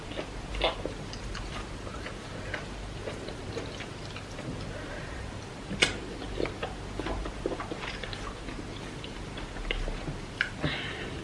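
Eating sounds of pounded yam with slimy okra soup taken by hand: quiet chewing, lip smacks and small sticky, wet clicks scattered through, with one sharper click about six seconds in.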